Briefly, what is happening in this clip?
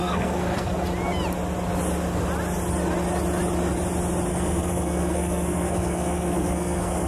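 CAT hydraulic excavator's diesel engine running steadily as the boom and bucket are worked.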